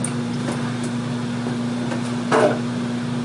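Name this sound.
water tap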